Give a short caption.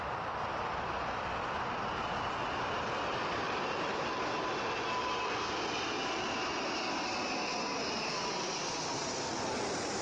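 Airbus A380 airliner on final approach, its four turbofan engines making a steady jet roar.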